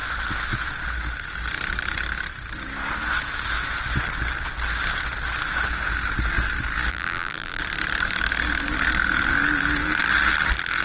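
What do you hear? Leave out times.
Dirt bike engines running on an enduro course, their pitch rising and falling as the riders work the throttle.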